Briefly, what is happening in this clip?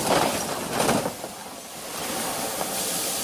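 A loaded semi truck crashing over onto its side.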